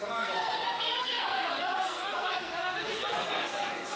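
Crowd of spectators in a large hall, many voices calling out and talking over one another at once.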